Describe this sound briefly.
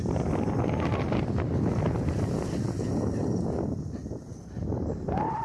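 Wind buffeting the microphone of a rider moving at speed on an electric unicycle.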